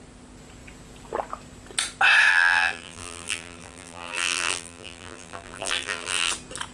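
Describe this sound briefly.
Close-miked eating sounds: sips from a bowl of millet beer (kodo jaand), noodle slurping and chewing, in scattered short bursts.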